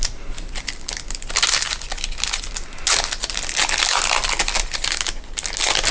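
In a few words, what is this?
foil wrapper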